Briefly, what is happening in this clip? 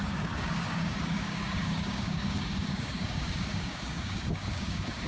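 Massey Ferguson 6290 tractor running with a Krone Comprima CF 155 XC baler-wrapper working behind it.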